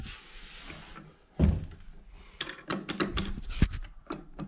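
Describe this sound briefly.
Irregular knocks, clicks and scraping of objects being handled and set down.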